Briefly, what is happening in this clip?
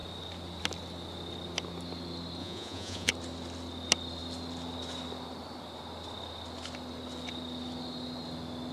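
Insects trilling steadily at a high pitch.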